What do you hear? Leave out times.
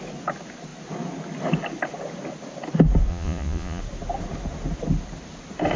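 Kayak paddling on calm water: paddle blades dipping and splashing.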